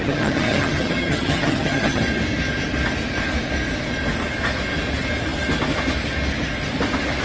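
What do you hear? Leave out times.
Freight cars of a long train rolling steadily past on steel wheels.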